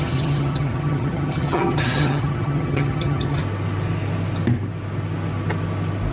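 A few light clinks and taps of a spoon against the Thermomix's steel bowl and the mustard jar as mustard is spooned in, the sharpest knock nearly four and a half seconds in, over a steady low hum.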